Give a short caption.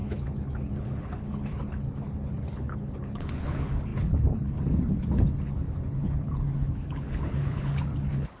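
Sound aboard a small sailing dinghy under way: water moving along the hull and wind on the microphone.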